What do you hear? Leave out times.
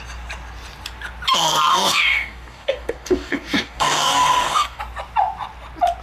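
Women's wordless cries and laughter in reaction to the sourness of a Warheads extreme sour candy.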